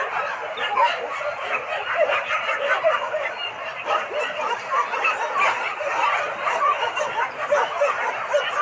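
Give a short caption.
Many dogs and puppies barking and yipping over one another in a continuous chorus.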